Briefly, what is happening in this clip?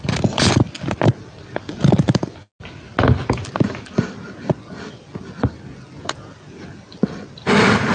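Handling noise from the camera phone being moved: scattered clicks and knocks with a few short rustles.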